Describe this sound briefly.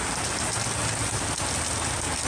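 Steady background hum and hiss with scattered faint light clicks.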